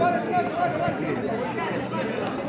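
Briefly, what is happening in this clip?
Many overlapping voices chattering at once, spectators and players talking and calling, steady throughout with no single voice standing out.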